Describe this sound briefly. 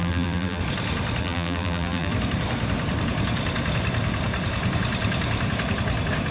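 Diesel locomotive engine running steadily under light load as it hauls a train of old freight wagons at walking pace.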